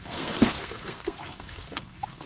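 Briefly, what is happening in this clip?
Small wooden bangka with a bamboo outrigger being tugged and shifted by its bow.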